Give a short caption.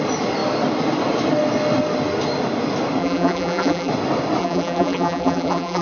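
Container wagons of a freight train rolling past at speed: a steady rumble of steel wheels on rail, with scattered clicks.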